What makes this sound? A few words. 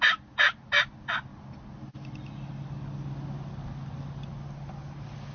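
turkey call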